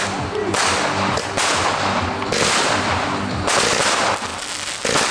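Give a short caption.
Daytime fireworks going off in a rapid series of sharp bangs.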